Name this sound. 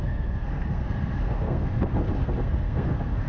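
wind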